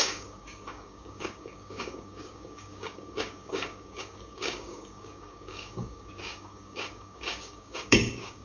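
Someone chewing a mouthful of raw red onion close to the microphone: a run of faint, irregular crisp crunches, with a louder crunch just after the start and a sharp click near the end.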